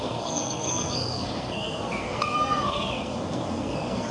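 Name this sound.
bird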